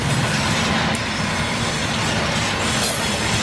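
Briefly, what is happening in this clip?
Loaded ballast hopper wagons of a freight train rolling slowly past: a steady rumble of wheels on rail with repeated clacks over the rail joints.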